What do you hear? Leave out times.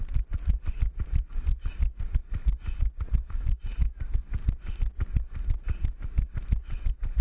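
Wind rumbling on the microphone of a camera carried by a running person, with a rapid run of knocks from the camera jostling in the hand. It goes on steadily throughout.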